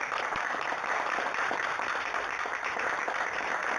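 A small group applauding: many hands clapping together, starting suddenly and keeping up steadily.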